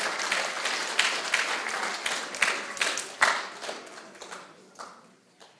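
Audience applause, thinning out about four seconds in and dying away to a few scattered claps.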